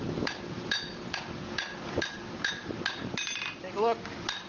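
Blacksmith's hand hammer striking steel at welding heat on the anvil horn, a steady rhythm of about two blows a second with the anvil ringing after each, forge-welding a scarf joint in a ring. Just past three seconds comes a quicker run of lighter ringing taps.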